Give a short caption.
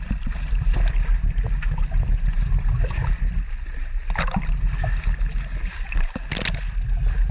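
Waves splashing and slapping against the hull of a moving wooden boat, with sharp irregular splashes of spray over a steady low rumble.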